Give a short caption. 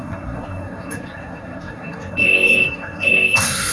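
Solaris Urbino 12 city bus at a stop, its diesel running in the background.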